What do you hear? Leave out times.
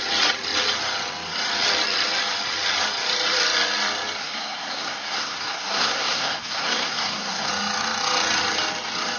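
A hollowing tool cutting inside an oak burl hollow form spinning on a wood lathe, over the lathe motor's steady hum. It comes first as about seven short strokes with brief gaps.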